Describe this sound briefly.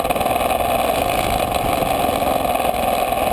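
Spacewalker model airplane's fuel-burning engine running steadily, heard at very close range by a camera mounted on the plane's nose, as a loud, even, high-pitched drone.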